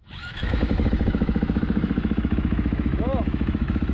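A 2019 Husqvarna FC350's single-cylinder four-stroke engine idling with a steady, rapid beat, freshly started. The sound fades in over the first half second.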